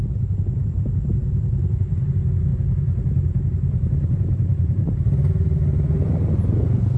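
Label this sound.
buggy engine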